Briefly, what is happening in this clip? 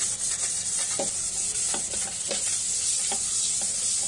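Scrub pad scouring the inside of a stainless steel pan coated with dishwash-bar soap: a steady rasping hiss with many small ticks.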